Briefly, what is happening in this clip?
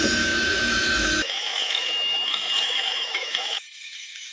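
A modified Tevo Little Monster delta 3D printer running as it draws its prime line and starts printing: a steady mechanical whir with thin, high, even whining tones.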